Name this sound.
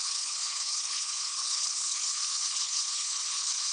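aerosol spray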